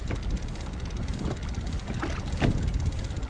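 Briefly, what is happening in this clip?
Strong wind buffeting the microphone over water sloshing against a kayak, with a few short knocks and splashes.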